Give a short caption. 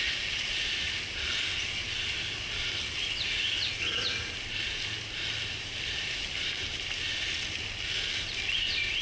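Mountain bike rolling along a dirt singletrack trail: tyre and chassis rattle over a steady high hiss, with a few short runs of rapid high clicks and an occasional thump.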